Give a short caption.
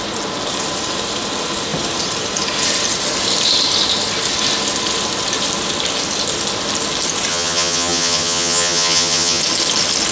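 Hot olive oil and drippings sizzling quietly in a ceramic-coated cast-iron Dutch oven as halved potatoes are set into it, with a few soft knocks of the potatoes going in.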